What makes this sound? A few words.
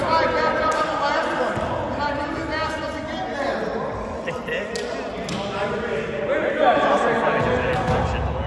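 volleyball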